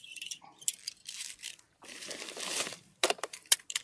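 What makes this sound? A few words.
plastic bag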